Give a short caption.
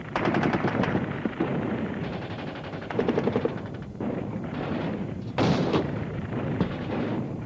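Battle sound of rapid automatic gunfire: three bursts of machine-gun fire.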